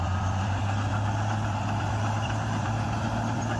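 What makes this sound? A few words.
construction machinery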